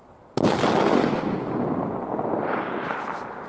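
A single .300 Winchester Magnum rifle shot about half a second in: one sharp report followed by a long rolling echo that fades over the next few seconds.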